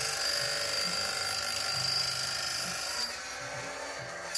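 Oregon automatic saw-chain grinder sharpening a chainsaw chain: the abrasive wheel grinds steel with a steady high whine and hiss. The grinding stops about three seconds in as the head moves on to the next tooth, then starts again about a second later.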